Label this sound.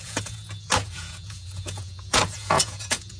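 knocks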